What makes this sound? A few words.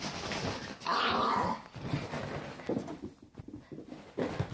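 dog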